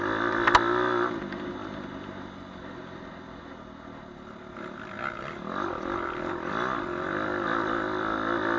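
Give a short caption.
Four-stroke single-cylinder dirt bike engine ridden off-road, pulling hard in three long surges of throttle. The pitch wavers and rises through each pull, and the engine eases off between them.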